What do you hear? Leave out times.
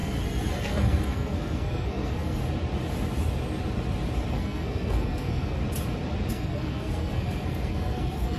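Interior of a JR 211 series electric train running, a steady low rumble of the car heard from inside the cabin.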